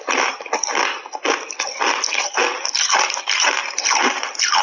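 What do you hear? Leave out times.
Thin block ice heavily coated in matcha powder being bitten and chewed in big bites: a dense, continuous run of sharp crunches and cracks.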